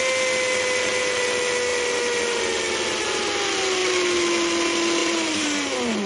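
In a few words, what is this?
brushless motor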